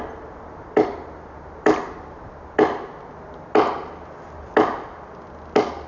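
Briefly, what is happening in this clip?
Wood being chopped with a blade.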